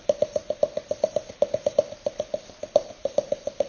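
A greyhound chattering its teeth: a rapid rattle of clicks, about seven or eight a second. In greyhounds this chattering is a sign that the dog is relaxed, excited and feels safe, not that it is cold or stressed.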